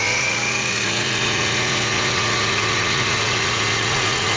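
JSD Hope cordless impact wrench on a Makita 18V 4 Ah battery hammering continuously against a hydraulic test load, one steady unbroken run, sped up to double speed.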